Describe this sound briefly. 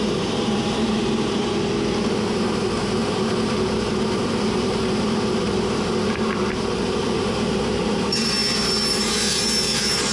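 Table saw motor running steadily with an even hum.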